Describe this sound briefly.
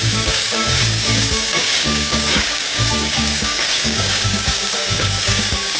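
Shrimp, onions and bell peppers sizzling as they sauté in a frying pan, with a couple of sharp clicks of a utensil against the pan as they are stirred.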